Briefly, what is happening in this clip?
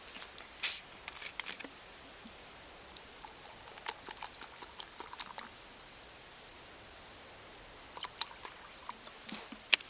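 Scattered small clicks and crackles from a metal pot and a plastic water bottle being handled beside a camp stove.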